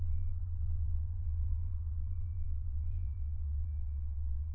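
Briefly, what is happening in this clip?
A deep, steady low drone, slowly fading.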